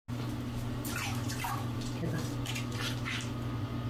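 An elderly, weakened dog giving a few short, faint whimpers that fall in pitch while being bathed in a plastic tub, over a steady low hum.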